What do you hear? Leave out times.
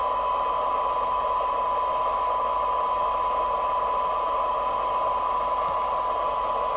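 A steady test tone with hiss in the background from the Binatone Route 66 CB radio's receiver audio, unchanging throughout. The receiver is demodulating a weak, tone-modulated signal from a signal generator while its sensitivity is set against a SINAD meter.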